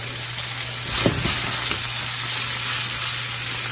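Raw jumbo shrimp sizzling steadily in hot olive oil and chopped garlic in a frying pan.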